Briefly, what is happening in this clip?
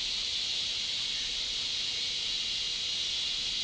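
Forest insect chorus.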